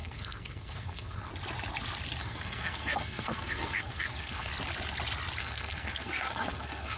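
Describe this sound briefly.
Ducks quacking softly now and then.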